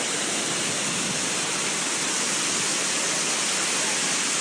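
A waterfall and the stream below it, water rushing in a steady, even hiss with no change throughout.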